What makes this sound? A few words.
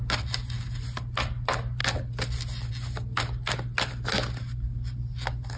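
playing cards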